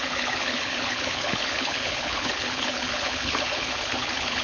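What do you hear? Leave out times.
A small rocky stream, its water trickling and splashing steadily over a rock ledge into a shallow pool.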